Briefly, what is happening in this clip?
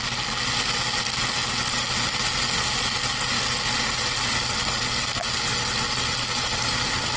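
Homedics tabletop water fountain running: its small pump hums steadily while water trickles over the diamond frame into the basin.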